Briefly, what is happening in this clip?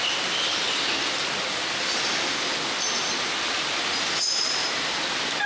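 Outdoor forest ambience: a steady hiss with a few short, high bird chirps.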